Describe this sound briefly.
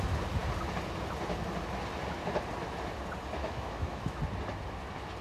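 Tobu 50050-series electric train running away into the distance, its running noise and wheel clatter fading steadily.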